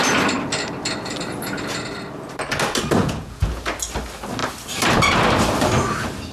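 A room door is opened with latch clicks and shut again, with footsteps on the floor and the swish of a heavy coat being pulled off. The loudest moment is a noisy burst about four and a half seconds in.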